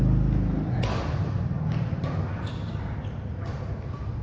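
Badminton rally: sharp racket hits on a shuttlecock, with players' footsteps on the court, echoing in a large hall. One of the loudest hits comes just before the end, as a player jumps for an overhead shot. A low engine-like rumble dies away about a second in.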